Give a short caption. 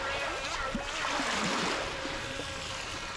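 Small lake waves lapping and washing at the shoreline.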